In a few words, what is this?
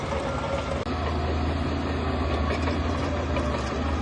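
backup alarm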